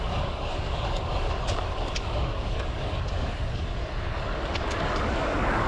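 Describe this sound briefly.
Wind buffeting the microphone of a camera on a moving bicycle.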